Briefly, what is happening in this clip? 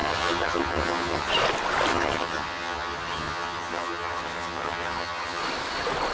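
Shallow river water flowing and rippling past the bank, a steady even wash of water sound.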